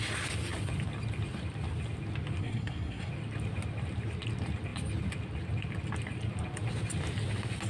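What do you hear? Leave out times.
Cats crunching dry kibble: faint scattered clicks and crunches over a low steady hum.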